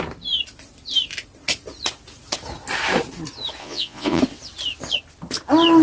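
Birds chirping, short falling chirps repeated every second or so, among light knocks and a rustle as pomelo pieces are handled in a plastic basin. Near the end a louder, low call falls in pitch.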